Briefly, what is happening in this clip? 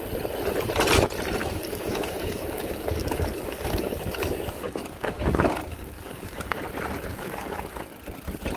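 Electric mountain bike being ridden down a dirt trail: a continuous rough rumble of tyres and wind noise with fast rattling from the bike, and a couple of sharper knocks over bumps.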